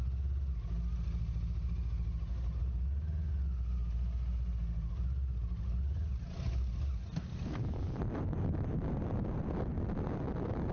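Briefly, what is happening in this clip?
Motorcycle engine running steadily at low speed, a deep drone.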